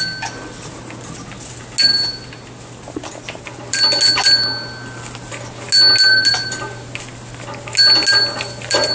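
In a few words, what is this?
bell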